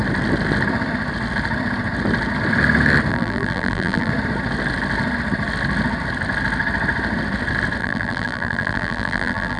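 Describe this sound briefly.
Motorcycle engine running under way with wind rush on an onboard camera microphone.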